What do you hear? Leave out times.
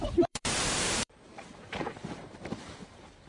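Outdoor noise ending in a thump.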